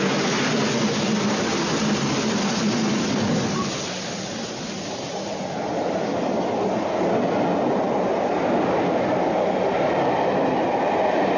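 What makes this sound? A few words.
steam train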